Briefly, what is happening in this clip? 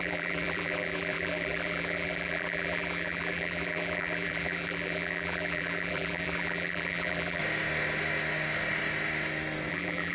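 A power tool's motor running steadily at high speed.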